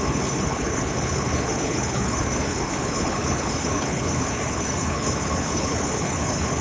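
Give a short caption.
Steady city background noise: an even, unbroken roar with a faint steady whine running through it.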